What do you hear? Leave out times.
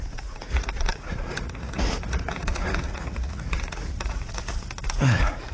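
Wheeled dryland dog rig rolling over a rough grass and mud track behind two running sled dogs: a steady low rumble with dense rattling and crackling from the wheels and frame.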